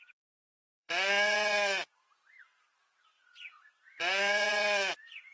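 A sheep bleating twice, each bleat about a second long with a slight waver, the second starting about three seconds after the first.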